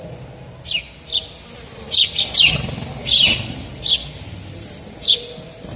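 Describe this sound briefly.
Sayaca tanager calling: a string of short, high, thin chirps, irregular and sometimes two or three close together.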